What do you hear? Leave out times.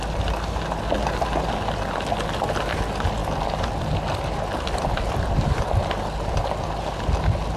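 Steady road noise of riding uphill: a constant low hum and rumble, with scattered light clicks and ticks.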